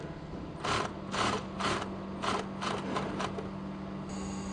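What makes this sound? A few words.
sewing machine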